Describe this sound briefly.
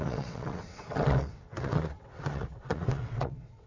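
Hawker Hurricane's sliding cockpit canopy pulled shut along its rails: a run of sliding rattles and knocks.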